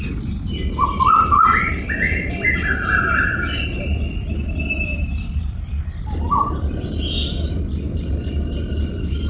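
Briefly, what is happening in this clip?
Male house sparrow chirping.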